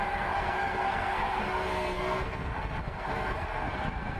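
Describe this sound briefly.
Nissan Skyline R32 GTS-4 engine revving hard through a drift, heard from inside the cabin, with tyres squealing as the car slides. The engine pitch swings up and down with the throttle early on.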